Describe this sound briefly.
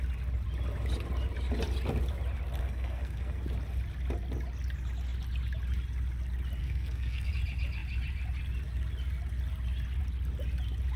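Water trickling over a steady low rumble.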